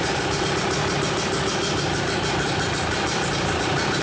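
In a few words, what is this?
motorcycle engine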